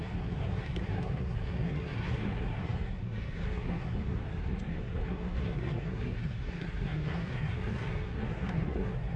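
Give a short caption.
Wind rushing over the microphone of a camera carried on a cyclocross bike being ridden over rough ground, a steady low rumble.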